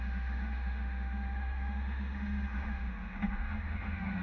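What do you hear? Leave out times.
Sportbike engine running hard at speed on a racetrack straight, with heavy wind rush on the onboard camera microphone.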